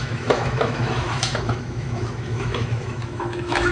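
Nama J2 slow juicer switched on and running, its auger crushing beets with irregular cracks and clicks over a low hum; a steady motor tone comes up near the end.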